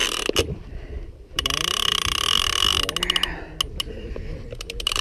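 Large conventional saltwater fishing reel being cranked close to the microphone: gears whirring and clicking in spells of a second or two, with short pauses between, as line is reeled back in.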